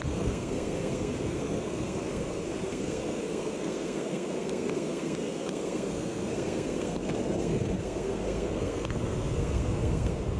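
Brown floodwater rushing and churning through a spillway into a whirlpool, a dense steady rush, with wind buffeting the microphone. Near the end the sound drops suddenly to a quieter level.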